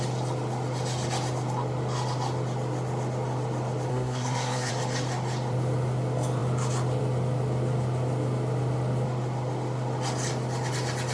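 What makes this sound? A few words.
toothbrush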